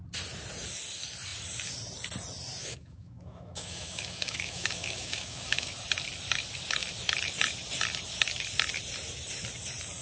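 Martha Stewart aerosol spray paint can hissing as paint is sprayed in two long passes, with a short pause about three seconds in. A run of short ticks sounds through the middle of the second pass.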